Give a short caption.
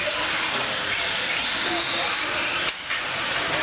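Electric 1/10-scale R/C buggies and trucks racing: a steady high whine of their electric motors, wavering in pitch with throttle, over an even hiss.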